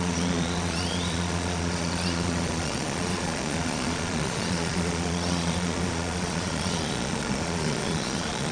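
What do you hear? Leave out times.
Series 383 electric train standing at the platform, giving off a steady low hum. Small birds chirp repeatedly over it in short rising calls.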